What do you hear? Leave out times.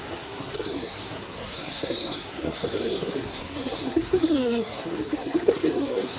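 Domestic pigeons cooing over and over.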